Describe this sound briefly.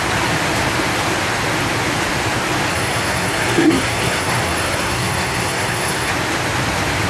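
Steady hiss of background noise.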